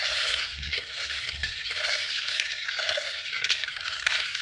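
A wooden spoon stirs potassium hydroxide into ice water in a pitcher to dissolve the lye. It makes a steady gritty swishing with many small clinks and rattles of ice against the sides.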